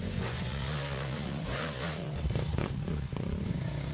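Dirt bike engines revving unevenly, their pitch rising and falling as the riders work the throttle to climb over boulders, with a few sharp knocks from the bikes hitting rock.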